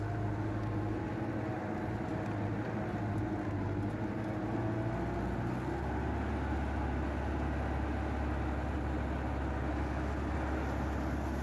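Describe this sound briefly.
Sonalika 75 HP diesel tractor running with its rotavator working the soil, heard from the driver's seat.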